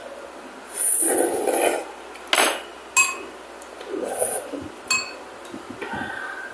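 Eating curry instant noodles: a noisy slurp about half a second in, then a metal spoon clinking sharply against the bowl a few times, with softer chewing and spoon noises between.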